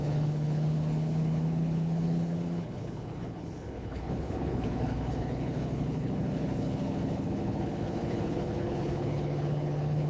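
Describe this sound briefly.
Large diesel engines of harvest machinery running under load, their pitch stepping up and down as they rev.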